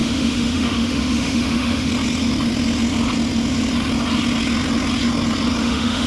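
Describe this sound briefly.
Harbor Freight pressure-pot sandblaster blasting abrasive onto a teak rocking chair, a steady hiss of air and grit from the nozzle.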